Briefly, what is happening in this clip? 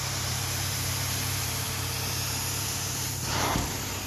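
Carpet-cleaning hot-water extraction wand working a greasy carpet: a steady rushing hiss of spray and vacuum suction over a low machine hum.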